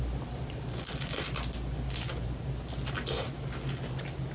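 Close-up mouth sounds of someone biting and chewing fresh strawberries: a handful of short clicks and smacks between about one and three and a half seconds in.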